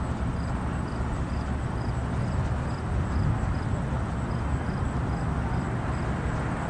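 Steady low rumble of an Amtrak diesel locomotive's engine running, with a faint high chirp repeating about twice a second over it.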